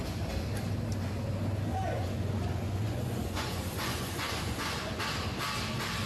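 Steady low hum, and from a little past halfway a regular run of short strokes, about two to three a second, as a large machete-like knife cuts tuna meat on a wooden chopping stump.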